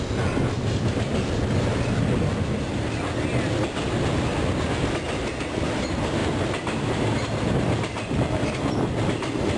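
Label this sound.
freight train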